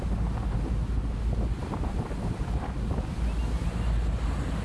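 Wind buffeting the microphone over the steady rumble of a Chao Phraya express boat under way, with water rushing past the hull.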